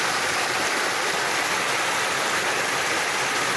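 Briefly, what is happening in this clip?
Shallow mountain creek rushing steadily over rocks and small riffles and cascades.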